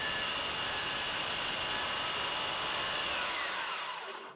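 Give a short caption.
DeWalt circular saw cutting through a wooden board: a steady high-pitched motor whine with the rasp of the blade in the wood.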